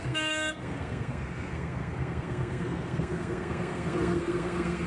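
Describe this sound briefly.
Steady engine and road rumble of a car driving on a highway, heard from inside the car.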